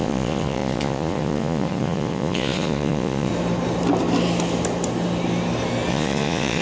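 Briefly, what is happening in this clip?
Hot air rework station blowing steadily over a circuit board while a shorted component is heated off, with a few sharp clicks of metal tweezers.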